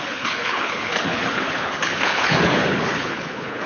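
Steady crowd noise echoing in a large hall, broken by several dull thuds, the heaviest about two and a half seconds in.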